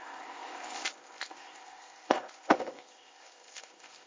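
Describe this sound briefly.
Scattered knocks and clatter of gear and hull in a small fishing boat, over a steady low hum.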